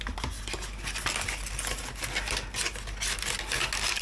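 Clear plastic blister pack of soft plastic fishing lures being handled: faint crinkling with scattered small clicks, busier near the end.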